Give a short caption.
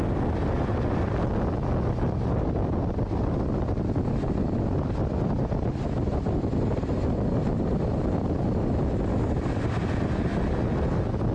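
Race truck's engine running at speed, heard from an onboard camera with heavy wind buffeting on the microphone.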